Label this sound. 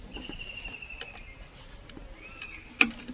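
pouring water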